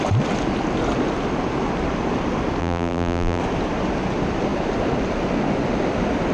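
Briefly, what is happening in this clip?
Shallow rocky mountain stream running over rocks and riffles, a steady rushing flow.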